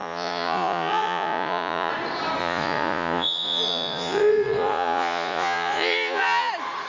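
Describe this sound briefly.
Basketball bouncing and sneakers squeaking on a wooden gym floor during a game, with voices calling out across an echoing hall.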